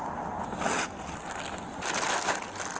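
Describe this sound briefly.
Large clear plastic bag crinkling and rustling as it is handled, in irregular loud bursts.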